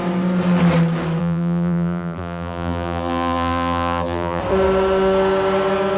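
Honda Civic engines revving hard at speed, their pitch gliding and stepping up and down as they shift gears. A louder, steadier engine note comes in about two-thirds of the way through.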